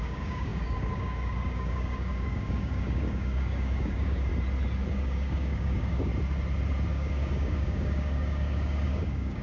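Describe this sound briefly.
Loud, steady rumble of road and wind noise heard on board a vehicle moving through city traffic, with a faint high whine that comes and goes a few times.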